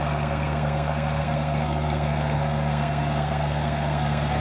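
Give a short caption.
Ford TW25's six-cylinder turbo diesel running steadily under ploughing load through a straight-pipe exhaust, pulling a four-furrow plough; it grows a little louder as the tractor draws nearer.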